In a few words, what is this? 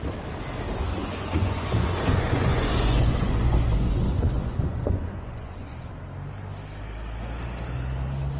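wind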